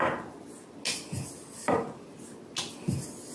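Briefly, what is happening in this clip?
Wooden rolling pin knocking and clicking against a hard countertop while a small disc of dough is rolled out and turned. There are about eight sharp knocks at uneven intervals.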